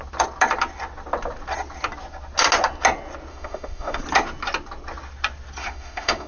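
Screwdriver and hand working the plotter's encoder-strip bracket against the frame, trying to push its hole over the locating peg: irregular clicks, taps and knocks of hard parts, with a sharper cluster of clicks a little under two and a half seconds in.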